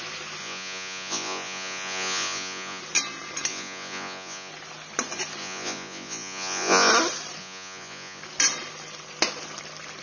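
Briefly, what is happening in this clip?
Oil sizzling in a frying pan while a spatula stirs, with sharp clicks and scrapes of the spatula against the pan.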